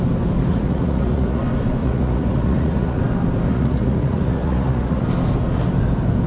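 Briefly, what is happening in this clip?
Steady low hum of pizza-kitchen machinery.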